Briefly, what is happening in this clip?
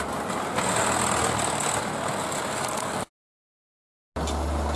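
Analogue-controlled model trains running round the layout: electric motor hum and wheels rattling over the track joints.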